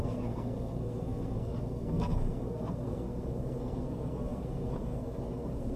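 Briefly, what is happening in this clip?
Steady rumble of a car driving at road speed, engine and tyre noise heard from inside the cabin.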